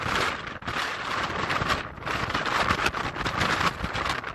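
Strong gusty wind buffeting the microphone, a rough rushing noise that rises and falls in gusts.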